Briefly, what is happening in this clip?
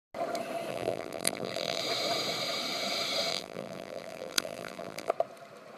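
A scuba diver's breathing heard underwater.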